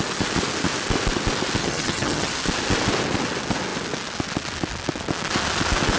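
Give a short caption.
Fireworks going off.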